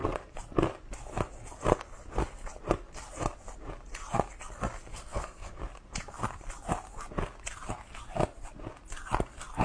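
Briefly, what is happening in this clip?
Chunks of crushed frozen ice bitten and chewed close to a lapel microphone.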